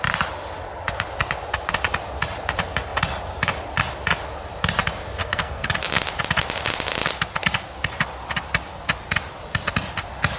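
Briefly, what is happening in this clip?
A 140-shot Roman candle firing.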